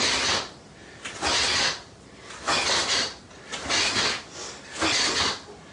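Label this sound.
punch whoosh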